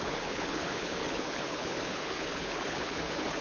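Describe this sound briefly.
Small waterfall spilling over a rock lip into a pool: a steady, loud rush of splashing water close to the microphone.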